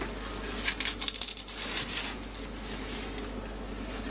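Irregular rustling and crinkling of a disposable nappy's nonwoven lining and absorbent filling being handled.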